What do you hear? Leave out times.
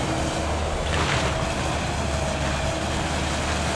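Link-Belt 160 tracked excavator running steadily with a steady whine, as its bucket tears into the house's timber frame.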